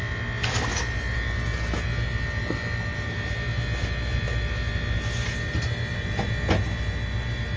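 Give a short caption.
A steady low buzzing hum, with a few sharp knocks or taps over it.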